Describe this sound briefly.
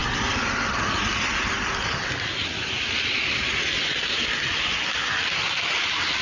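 Märklin H0 model train running on the layout: a steady whir and rattle of motor and wheels on the track.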